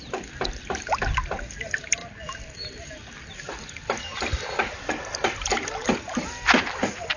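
Water lapping and dripping against a small wooden boat: irregular small plunks and trickles, coming more often in the second half.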